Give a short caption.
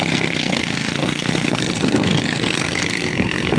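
Quad bike (ATV) engine revving as it climbs a steep sand dune.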